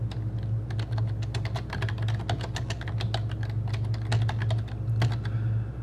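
Computer keyboard typing: a run of quick keystrokes that starts about a second in and stops shortly before the end, over a steady low hum.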